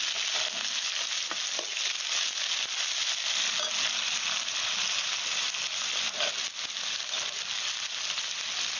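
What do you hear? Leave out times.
Chopped onions and green capsicum frying in hot oil in a black iron kadai: a loud, steady sizzle that starts suddenly as the onions drop in, with the steel slotted spatula scraping and clinking against the pan as they are stirred.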